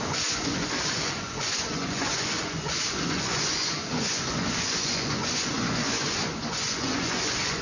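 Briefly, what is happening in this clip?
Automated lemon bagging line running.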